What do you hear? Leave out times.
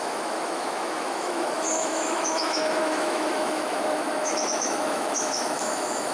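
Steady high-pitched insect drone with short bird chirps scattered throughout, over a steady low background hum.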